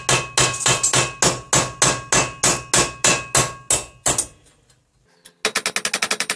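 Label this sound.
hammer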